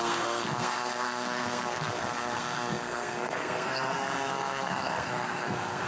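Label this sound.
model airplane propeller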